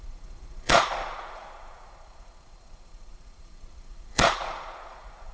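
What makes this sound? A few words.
revolver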